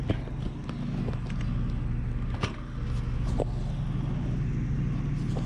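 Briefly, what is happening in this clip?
Steady low hum of an outdoor heat pump unit running in its defrost cycle, with several sharp clicks scattered through it.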